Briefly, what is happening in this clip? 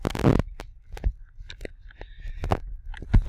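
Irregular plastic clicks, knocks and rustles as a guinea pig's water bottle and the dishes around it are handled over a kitchen sink.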